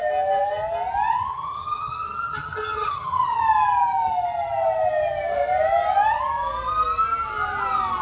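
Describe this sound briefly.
Several ambulance sirens wailing at once and out of step, each slowly rising and falling in pitch so that the wails overlap and cross.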